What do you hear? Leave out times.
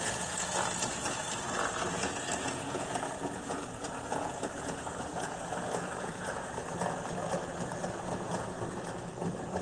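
Brass HO-scale model of a JNR C62 4-6-4 steam locomotive running on track: its electric motor and gear drive whir steadily, with a rapid fine clicking from the mechanism and wheels on the rails.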